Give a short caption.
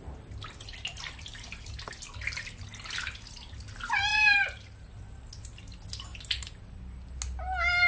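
Kitten meowing over and over while being bathed, about nine short calls, each falling in pitch. Between the calls comes the splash of water being poured over it.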